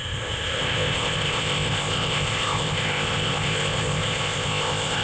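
Replica John Molson steam locomotive venting steam: a steady hiss that builds up over the first second and then holds, over a low uneven rumble.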